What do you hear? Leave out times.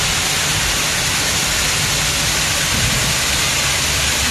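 Steady rushing of a man-made waterfall, water pouring down a high stone wall, heard as an even hiss without breaks.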